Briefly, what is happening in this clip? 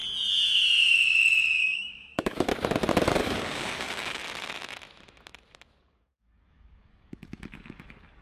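Grand Slam GS2352GB firework cake firing shot after shot.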